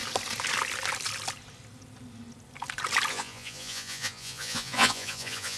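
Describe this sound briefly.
Balls of sand-cement crumbled by hand over a metal pan of water: gritty crackling and crunching as the lumps break, with sand trickling and splashing into the water. It comes in bouts with two short pauses.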